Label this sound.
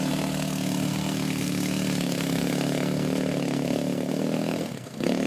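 quad bike engine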